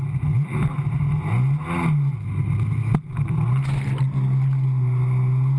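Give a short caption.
Sea-Doo personal watercraft engine and jet drive running at speed, its revs rising and falling repeatedly, with the rushing hiss of spray and wind.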